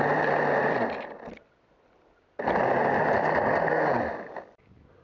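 Milwaukee battery-powered pole saw running in two bursts of about two seconds each, with a short pause between, while trimming tree branches. Its motor spins up at the start of each run and winds down at the end.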